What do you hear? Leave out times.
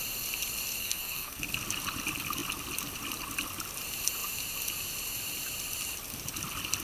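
Scuba breathing heard underwater through the camera housing.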